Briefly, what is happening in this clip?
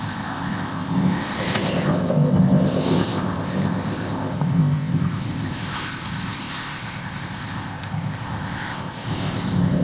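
Subaru WRX STI's turbocharged flat-four boxer engine revving hard as the car is drifted on snow.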